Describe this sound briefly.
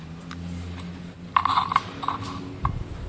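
Light clicks and clinks of small parts being handled on a bamboo board.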